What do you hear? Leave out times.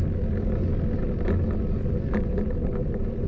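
Steady low rumble of wind and tyre noise from a road bike rolling along asphalt, picked up on the camera's microphone.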